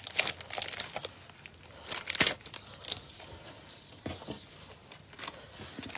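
Clear plastic gift wrap crinkling and crackling as hands pull it open and off, in scattered short crackles, the sharpest about two and a half seconds in.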